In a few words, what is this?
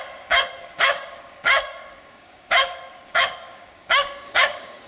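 dog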